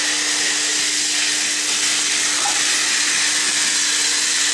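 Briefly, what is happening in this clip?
Battery-powered Plarail toy train, a Hitachi E653 series model, running on plastic track: the steady whir of its small motor and gearbox with the hiss of wheels on the rails, over a steady low hum.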